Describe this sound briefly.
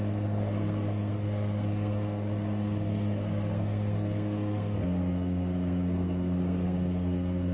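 A light aircraft's engine and propeller droning loudly and evenly, heard inside the cockpit in flight.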